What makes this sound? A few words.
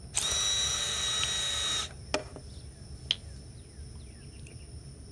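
electric motor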